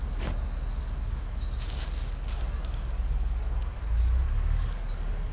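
Czechoslovakian wolfdog digging with its paws in soil and dry leaves: short bursts of scratching and scrabbling with scattered clicks, strongest about one and a half seconds in. A low rumble comes in a little past the middle.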